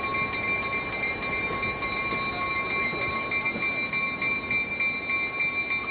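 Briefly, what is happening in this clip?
Old steel passenger coaches rolling slowly past on the rails, a steady rumble over a constant high-pitched whine of several tones.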